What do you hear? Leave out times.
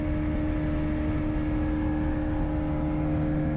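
Speedboat engine running steadily at constant pitch, a droning engine tone over a steady rush of noise.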